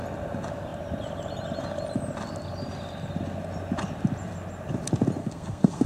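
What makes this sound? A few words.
horse hooves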